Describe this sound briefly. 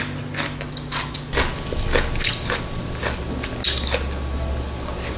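Chopsticks picking green beans and mushrooms out of a glass bowl and laying them on noodles in a ceramic bowl: a scattering of soft clicks and light clinks as the chopsticks touch the bowls.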